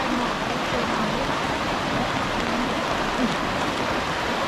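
Steady rush of a fast, shallow mountain river over stones and riffles, mixed with falling rain.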